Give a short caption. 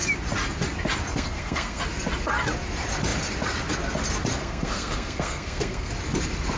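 Freight train of open-top box wagons rolling past close by: a steady rumble with the wheels clattering over the rail joints.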